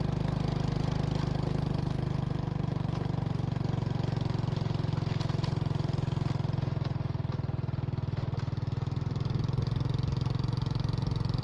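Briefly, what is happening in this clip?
Small motorcycle engine running steadily under way.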